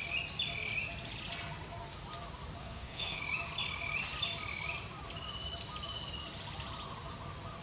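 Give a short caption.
Steady high-pitched insect drone, with birds chirping in short repeated phrases over it and a low steady background hum.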